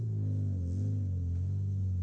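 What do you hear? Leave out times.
Off-road 4x4 engine running loud and low, revving up and falling back in repeated pulls as it crawls over rocks.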